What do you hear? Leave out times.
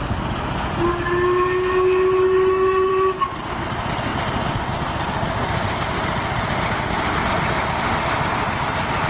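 LMS Princess Coronation class Pacific 6233 Duchess of Sutherland, a four-cylinder steam locomotive, working hard with a heavy train.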